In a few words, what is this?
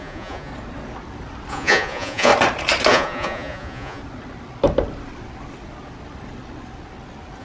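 air rifle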